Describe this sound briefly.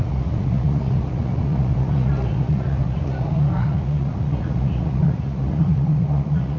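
Cabin noise of an MTR East Rail Line R-Train electric multiple unit running at speed: a steady low rumble of the train on the track.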